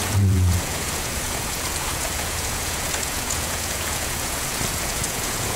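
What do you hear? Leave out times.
Steady rain falling, an even hiss.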